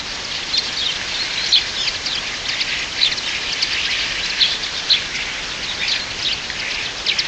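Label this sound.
birds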